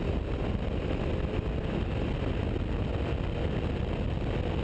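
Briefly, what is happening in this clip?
Ford Mustang GT's 5.0 Coyote V8 launching from the line and accelerating hard down a drag strip, its pitch climbing through the gears, with rushing air over the car-mounted camera.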